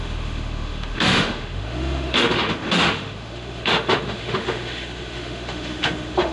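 A car being loaded up the steel ramps onto a flatbed tow truck: a series of sharp metal clanks and knocks, about seven in all and irregularly spaced, over a low steady engine hum.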